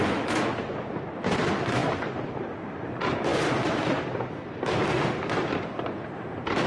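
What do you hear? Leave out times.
Barrage of aerial firework shells bursting, a dense, near-continuous run of bangs and crackle.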